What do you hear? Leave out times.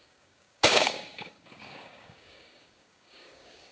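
A single shotgun blast at a passing pigeon, sharp and loud with a short echoing tail.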